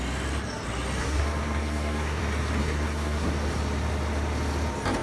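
Mobile crane's diesel engine running with a steady low rumble that cuts off about five seconds in.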